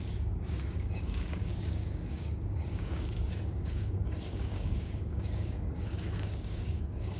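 A hand mixing and squeezing chopped banana flower with grated coconut, onion and spices in a stainless steel bowl: soft rustling in irregular strokes, over a steady low hum.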